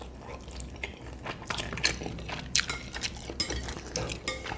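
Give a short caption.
Close-miked eating of thick instant noodles in a sticky sauce: wet slurps and mouth clicks, with chopsticks clicking on a plate.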